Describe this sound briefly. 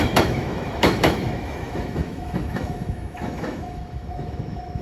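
Freight-train container flatcars clattering over the rail joints in quick double clacks as the tail of the train passes.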